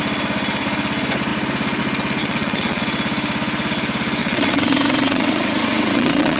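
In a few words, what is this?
sawmill engine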